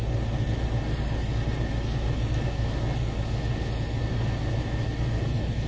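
Steady low rumble and hum heard from inside a car's cabin while it sits stopped in an automatic car wash, waiting between wash stages.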